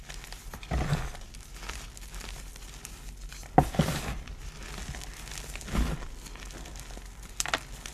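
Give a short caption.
Gloved hands crushing and squeezing dyed gym chalk in a tray.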